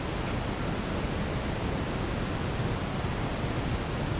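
Steady wind noise buffeting the camera's microphone: an even rushing with a low fluttering rumble.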